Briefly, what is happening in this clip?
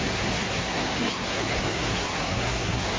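Heavy rain pouring down steadily in a thunderstorm.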